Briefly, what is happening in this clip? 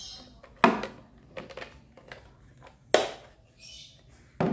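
Kitchen items being handled on a table: scattered clicks and clinks of a pump soap bottle and metal spoons being picked up and set down.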